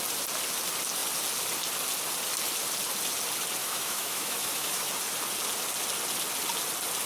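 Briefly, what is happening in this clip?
Heavy rain falling steadily, a dense even hiss, with a few sharp ticks scattered through.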